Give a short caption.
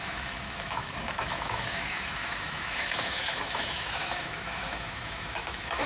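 Thin T-bone steak sizzling in melted butter in an aluminium camping mess tin over a portable gas stove, with a fork scraping and clicking against the pan now and then.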